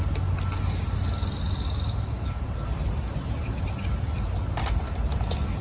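Hard plastic clicks and knocks from an Extreme Damage Tyrannosaurus rex toy figure being handled and its limbs and tail twisted, with the sharpest clicks about four and a half seconds in and at the very end. A bird trills briefly in the background about a second in.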